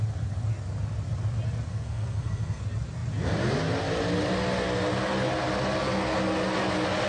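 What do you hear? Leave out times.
Drag race car engines.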